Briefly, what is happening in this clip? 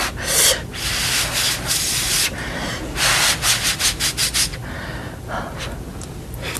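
Close-miked eating sounds: a spoonful of rice taken into the mouth and chewed.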